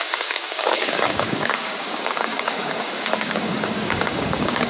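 Rain falling and dripping onto surfaces, with many sharp, irregular drop ticks over a steady patter. A low rumble runs underneath from about a second in.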